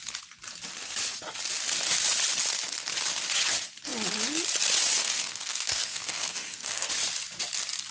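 Small plastic bags of diamond-painting drills crinkling and rattling as they are handled and sorted, a continuous crackly rustle.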